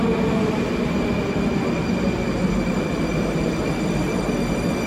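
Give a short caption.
Moscow metro 81-740/741 articulated train running into a station and braking: several whining tones from its electric traction drive fall steadily in pitch as it slows, over the rumble of the wheels.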